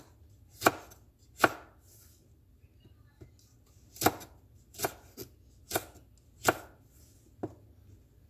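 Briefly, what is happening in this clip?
A chef's knife slicing okra on a wooden cutting board, each cut ending in a sharp knock of the blade on the board.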